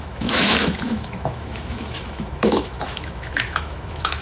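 Cups slid and shuffled across a hard floor with a short swish, then one sharp knock of a cup about two and a half seconds in. Faint ticks and taps follow as Maltese dogs nose around the cups.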